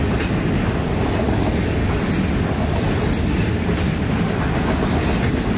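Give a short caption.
Freight train of autorack cars rolling past close by: a steady, loud rumble of steel wheels on the rails, with scattered light clicks.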